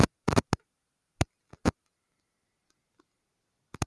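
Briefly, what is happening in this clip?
About a dozen sharp, very short clicks at irregular times, some in quick clusters, over otherwise dead silence.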